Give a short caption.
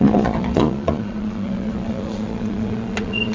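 Fuel dispenser's pump motor humming steadily at one tone.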